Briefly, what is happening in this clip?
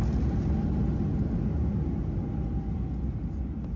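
Boeing 737 MAX 8 rolling out on the runway after touchdown, heard inside the cabin over the wing: a loud, steady rumble of engines and wheels.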